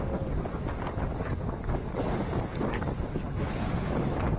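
Debris flow of boulders and mud coming down a mountain channel: a loud, steady rumbling roar with repeated knocks and clatters of rocks striking one another.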